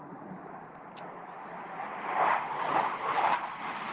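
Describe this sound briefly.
Jet noise from the Blue Angels' six-jet formation flying past overhead.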